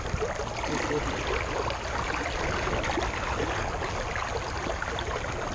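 Steady rush of a shallow river flowing.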